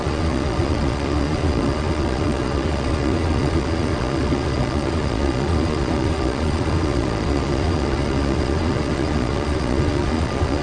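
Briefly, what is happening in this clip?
Steady flight-deck noise of a Boeing 737-800 in descent.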